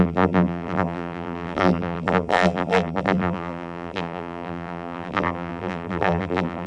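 Plastic knocks and clicks from a Canon imageRUNNER 2420 photocopier's side cover and left door being handled, with a cluster of sharper knocks about one and a half to three and a half seconds in and single clicks near the end.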